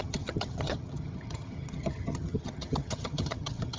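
A deck of oracle cards being shuffled by hand, cards slapping and clicking against each other. There is a quick run of clicks in the first second, then a few scattered clicks.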